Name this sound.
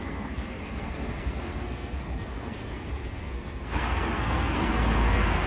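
road traffic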